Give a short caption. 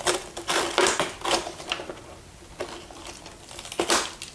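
Hand tools and the charred plastic shell of a fire-damaged Gotway ACM electric unicycle being worked apart: scattered clicks, taps and scraping as a screwdriver turns out screws and the burned casing is pried off.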